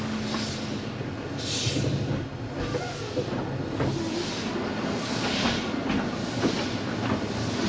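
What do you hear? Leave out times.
Narrow-gauge steam locomotive pulling away and gathering speed.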